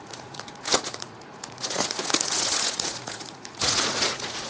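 White plastic poly mailer bag crinkling and rustling as it is pulled open by hand, with a couple of sharp snaps of the plastic.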